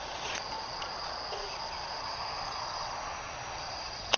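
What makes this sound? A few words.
insects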